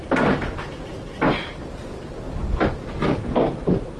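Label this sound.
Jeep roof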